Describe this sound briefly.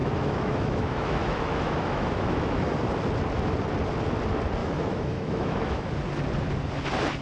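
Motorcycle engine running at cruising speed under heavy wind and tyre hiss.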